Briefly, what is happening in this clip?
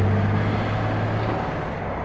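A vehicle engine running with a deep, steady rumble.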